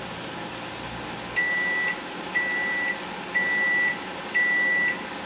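Microwave oven running with a low hum, with a metal dinner fork inside that is not arcing. The hum cuts off about one and a half seconds in as the timer runs out, followed by four long beeps about a second apart signalling the end of the cycle.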